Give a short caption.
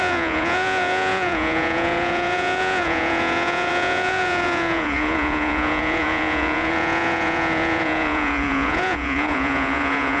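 Formula SAE race car engine recorded on board, revving up and down as the car accelerates and brakes through the cone course.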